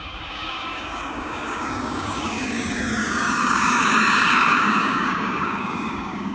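Radio-controlled model turbine jet flying a low, fast pass: its turbine's rushing whine swells to a peak about three and a half seconds in and then fades as it flies by.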